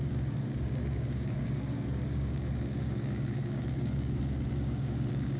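North American Harvard's nine-cylinder Pratt & Whitney R-1340 Wasp radial engine idling steadily on the ground, a loud, even, low running sound.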